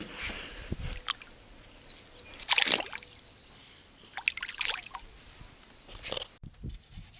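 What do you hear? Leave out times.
A largemouth bass let go into the lake.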